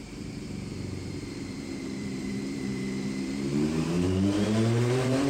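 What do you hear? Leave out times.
Triumph Daytona 675's inline three-cylinder engine, breathing through Delkevic headers and a PipeWerx silencer, pulling in gear against a rolling-road dyno.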